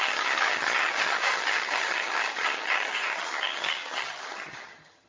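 Audience applauding: many hands clapping, fading over the last second and then cutting off abruptly.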